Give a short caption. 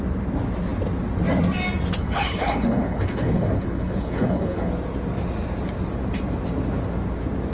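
Steady running rumble of a Kintetsu 50000 series Shimakaze electric limited express, heard inside the front observation car.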